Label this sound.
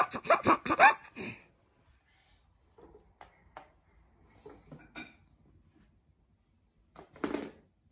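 vocalisation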